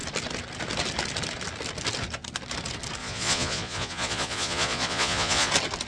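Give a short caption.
A few light clicks.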